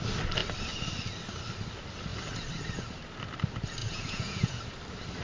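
Baitcasting reel being cranked to wind in a hooked fish, faint, with scattered soft ticks and two sharp clicks near the end, over a low hiss.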